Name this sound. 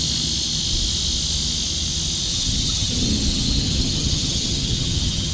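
alligator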